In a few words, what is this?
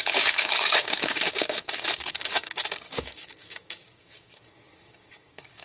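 card pack wrapper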